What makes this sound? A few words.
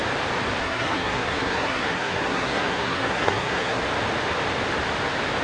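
rushing noise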